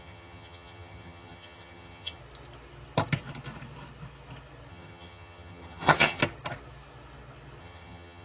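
Small metal diecast toy cars clicking and clacking against each other and the table as they are handled and set down: a few sharp clicks about two and a half seconds in, then a quick cluster of louder clacks just after six seconds, over a faint steady hiss.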